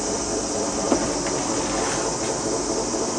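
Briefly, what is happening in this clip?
Cicadas buzzing in a steady high-pitched drone, with a handful of short sharp clicks scattered through.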